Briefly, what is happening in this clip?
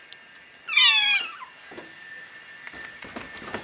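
Otters calling.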